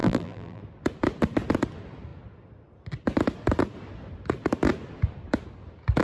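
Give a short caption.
Aerial fireworks display.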